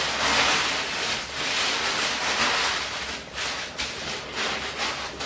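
Rustling of a cap being pulled on and settled over a plastic shower cap on the head: uneven swishing that rises and falls.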